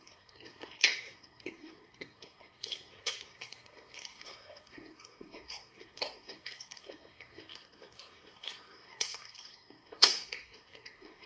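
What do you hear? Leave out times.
Close-up wet eating sounds of semo fufu dipped in spinach soup and eaten by hand.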